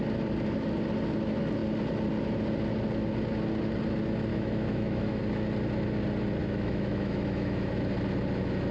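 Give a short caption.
Tecumseh Snow King 5 hp single-cylinder engine of a Craftsman 522 two-stage snowblower running steadily. The auger drive is engaged and released a few times.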